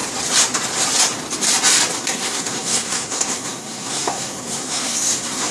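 Cut-out paper lamp pieces rustling and crinkling as they are handled and slotted together, with many short crackles throughout.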